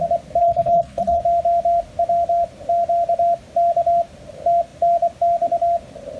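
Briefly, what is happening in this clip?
Morse code (CW) from an amateur radio contact received on the 80 m band by a Teensy Convolution SDR: a single tone near 700 Hz keyed in dots and dashes at about 20 words per minute.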